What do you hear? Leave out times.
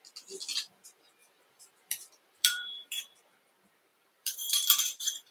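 Scattered light clicks and taps of fly-tying tools and thread being handled at the vise.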